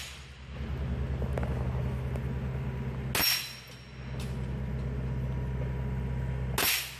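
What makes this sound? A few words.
rifle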